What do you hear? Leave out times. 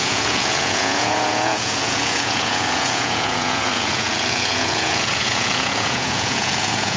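Several demolition derby cars' engines running and revving together, loud and unbroken, their pitch rising and falling over and over as they accelerate and back off.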